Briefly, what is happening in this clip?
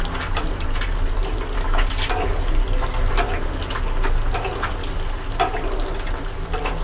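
Peeled boiled eggs deep-frying in oil: a steady bubbling sizzle with scattered crackles and pops throughout, while a wooden spatula stirs them in the wok.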